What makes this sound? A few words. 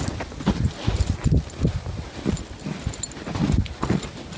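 footsteps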